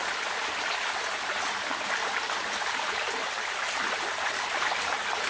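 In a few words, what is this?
stream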